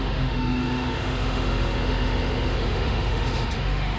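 Cummins straight-six diesel of a Ram 5500 rollback running at idle with the PTO engaged to drive the bed's hydraulics: a steady low hum with a held tone over it that breaks and shifts a few times.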